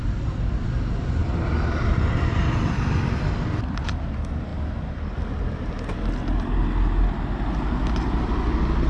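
Outdoor street ambience: road traffic noise with a steady low rumble, and a few faint clicks.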